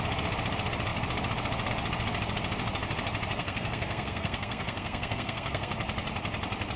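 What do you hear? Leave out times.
Engine-driven portable rice thresher running under load as bundles of rice stalks are fed in, a loud, steady, rapid clattering of engine and threshing drum.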